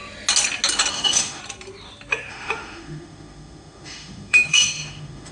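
Red glass carafe and tumblers clinking against each other and their metal wire rack as they are handled and set in place. A cluster of clinks comes in the first second and a half and a few lighter ones follow at around two and a half seconds. One sharp, ringing clink, the loudest, comes near five seconds.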